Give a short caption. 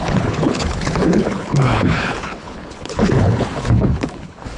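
Kayak being forced through tangled alder brush on a narrow creek: branches repeatedly crack, snap and scrape against the paddle and hull, with swishing and splashing as the paddle pushes through, and a few short grunts of effort.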